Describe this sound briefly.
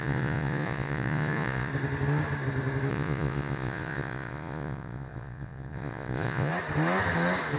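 Snowmobile engine running hard, its pitch rising and falling with the throttle.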